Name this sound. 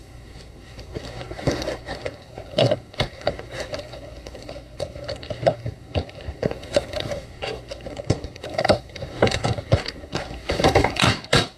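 plastic packaging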